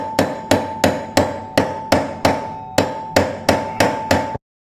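Hammer tapping a chisel against the stuck pulsator of a top-loader washing machine to work it loose: about fourteen gentle, even strikes, roughly three a second, each with a short metallic ring. The sound cuts off abruptly near the end.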